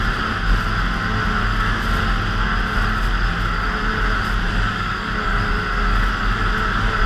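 Polaris snowmobile engine and track running steadily at cruising speed, heard from the rider's seat.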